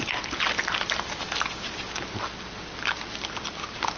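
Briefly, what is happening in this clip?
A dog chewing and crunching carrots from a bowl: scattered wet crunches and clicks.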